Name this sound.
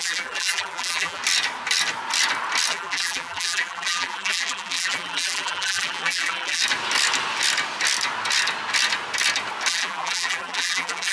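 ratchet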